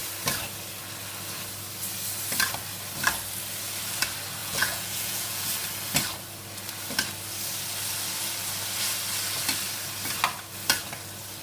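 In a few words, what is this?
stir-frying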